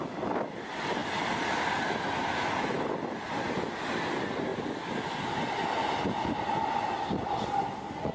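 Taiwan High Speed Rail 700T train running past at speed: a steady rushing noise with a faint whine in it and wind on the microphone. It breaks off briefly near the end.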